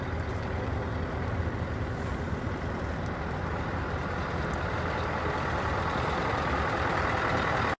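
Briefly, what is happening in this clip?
Scania R164 480's 16-litre V8 diesel idling steadily at close range.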